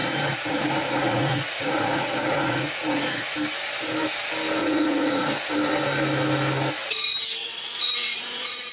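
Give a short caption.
An angle grinder with a cut-off disc runs steadily, cutting through the steel of a cleaver blade.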